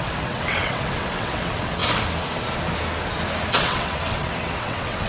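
Steady city street traffic noise with a truck running, broken by three short sharp sounds about a second and a half to two seconds apart.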